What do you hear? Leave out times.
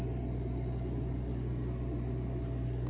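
Twin turboprop engines and propellers of a de Havilland Dash 8-100 airliner, a loud steady drone with a deep hum and a fainter higher tone running over it, unchanging throughout.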